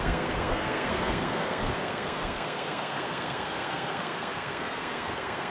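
Steady rushing of a mountain creek running over rocks.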